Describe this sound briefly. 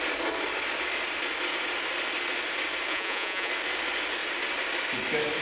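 A spirit box sweeping rapidly through radio stations, giving a steady, choppy rush of static. A few brief snatches of voice-like radio sound break through it.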